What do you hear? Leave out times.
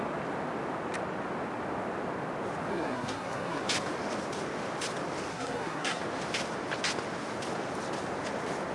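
Steady rushing outdoor noise, with many faint, short clicks scattered through it.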